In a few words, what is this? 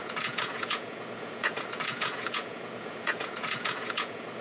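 clicks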